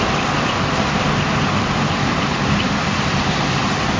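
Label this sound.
rain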